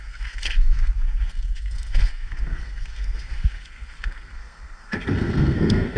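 Wind rumbling on the microphone over a jet ski on the water, with scattered knocks and splashes. About five seconds in, the Yamaha Wave Venture 1100's cold engine sputters roughly for about a second; the rider blames it on not warming the engine up first.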